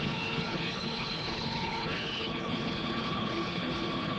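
Machine-shop milling machines cutting steel rifle receivers to shape: a steady mechanical roar, with thin high-pitched cutter whines that come and go.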